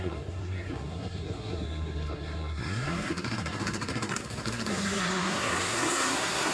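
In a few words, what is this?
race car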